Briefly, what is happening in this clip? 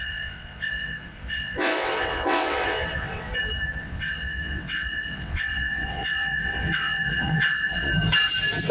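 Canadian National diesel-hauled freight train passing close by.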